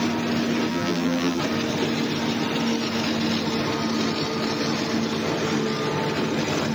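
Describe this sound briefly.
Forage harvester running while it cuts and chops standing maize: a steady, loud machine drone with a hum that holds its pitch throughout.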